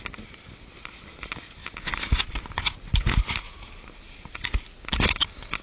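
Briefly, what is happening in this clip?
Knocks, thumps and scrapes of a person moving down a wooden-slatted ramp and handling the camera.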